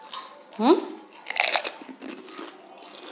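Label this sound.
food crunching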